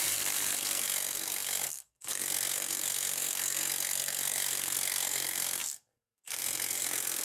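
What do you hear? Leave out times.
Cordless Milwaukee impact wrench hammering a 14 mm socket on a gear puller's screw, pulling the belt pulley off a 1970 Briggs & Stratton 2 hp engine's shaft. It runs in a few short trigger pulls.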